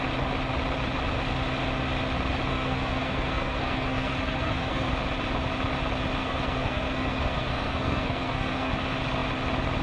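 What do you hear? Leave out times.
Honda RS150R's single-cylinder engine running steadily at high revs, about 8,000 rpm at a 110 km/h cruise.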